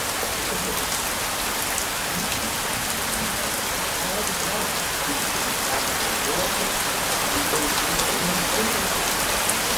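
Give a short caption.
Heavy rain falling steadily, an even dense hiss.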